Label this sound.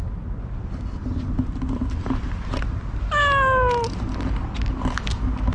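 cat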